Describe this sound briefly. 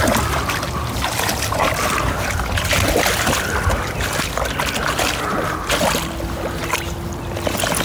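Boxer dog wading through a shallow brook, water sloshing and splashing irregularly around her legs.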